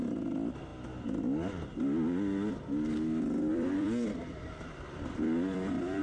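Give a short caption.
Dirt bike engine revving hard and backing off over and over.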